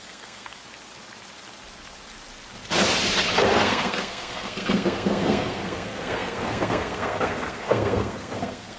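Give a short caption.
Rain falling steadily.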